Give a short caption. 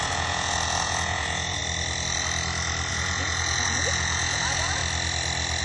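Bosch EasyPump cordless tyre inflator running steadily with a fast pulsing compressor beat and a steady whine as it pumps up an aircraft tyre.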